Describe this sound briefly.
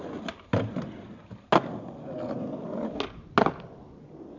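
Skateboard wheels rolling on concrete with sharp clacks of the board hitting the ground.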